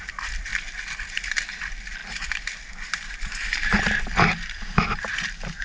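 Footsteps crunching and swishing through dry leaf litter and grass, with brush rustling. The crackles come in an uneven run, busiest around three and a half to four and a half seconds in.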